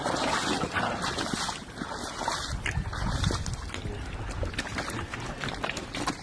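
Shallow muddy pond water sloshing and splashing as fish are caught by hand and put into plastic buckets, followed by a few sharp slaps and knocks in the second half.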